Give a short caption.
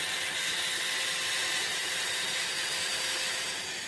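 Bandsaw running and cutting a curve through a wooden board: a steady high-pitched whine over the hiss of the blade in the wood, with brief dips in level now and then.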